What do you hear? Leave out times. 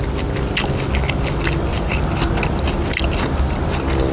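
A person chewing and biting food close to the microphone, with occasional crunches and sharp clicks scattered throughout, over a steady low hum.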